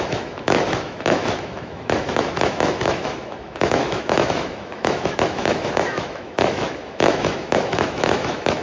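Fireworks display: aerial shells bursting in quick irregular succession, with sharp bangs often two or three a second, some in tight clusters.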